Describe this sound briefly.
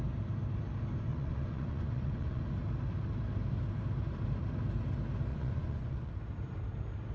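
Steady drone of a semi truck's engine and tyre noise heard from inside the cab at highway speed.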